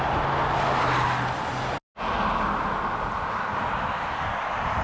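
Cars passing on a two-lane highway: a steady rush of tyre and road noise that swells and fades, with a low engine hum in the first two seconds. The sound breaks off completely for a moment about two seconds in.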